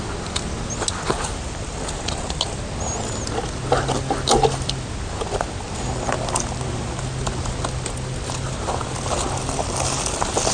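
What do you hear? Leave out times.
Mostly near silence.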